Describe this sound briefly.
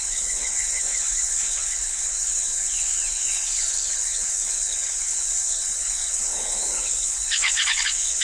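African bush ambience.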